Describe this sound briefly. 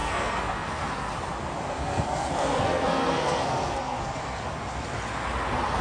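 Steady roar of an Airbus A321-231 jet airliner passing overhead, with its IAE V2500 engines swelling and easing.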